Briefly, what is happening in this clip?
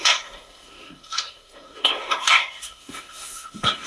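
Irregular metallic clinks and clanks of hand tools against the exhaust flange and header pipe of a Honda Z50 as the pipe is fitted and the flange nuts tightened.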